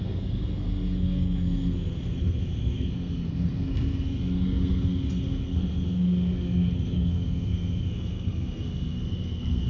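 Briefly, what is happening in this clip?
Diesel bus engine and drivetrain heard from inside the passenger saloon, running steadily.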